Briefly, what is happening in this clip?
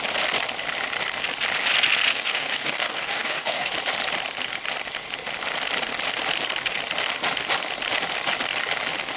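Bicycle rolling fast down a loose gravel road: a continuous dense rattle and crackle of tyres on gravel and the bike shaking, picked up through a camera mounted on the bike.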